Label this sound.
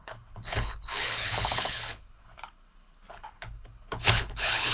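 impact driver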